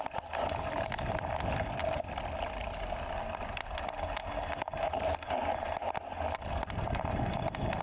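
Onboard sound of an off-road bike riding a rough dirt trail: a steady rushing noise and low rumble, with frequent rapid clicks and rattles as the bike and its knobby tyres hit bumps.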